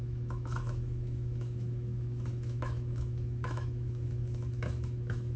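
Small screwdriver turning a screw into a laptop's plastic bottom case: scattered light clicks and ticks of tool, screw and plastic over a steady low hum.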